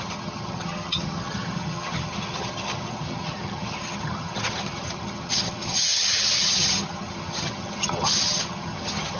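Hot travel iron pressed onto a wet paper towel, steam hissing for about a second some five and a half seconds in, with a shorter hiss near the end. This is steam heat being used to swell the foam core and lift a dent out of a composite tail surface. A steady low hum runs underneath.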